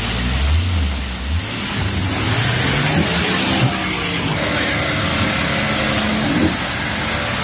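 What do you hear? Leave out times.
Nissan Safari 4x4's engine revving hard as it drives through a deep mud bog.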